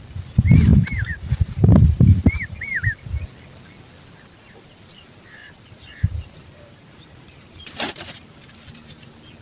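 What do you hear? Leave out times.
Pipit nestlings begging.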